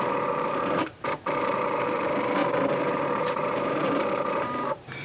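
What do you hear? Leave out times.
Cricut Expression die-cutting machine cutting a shape.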